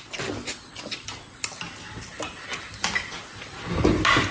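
Scattered light clicks and taps of cutlery against plates while people eat, with a louder knock about four seconds in.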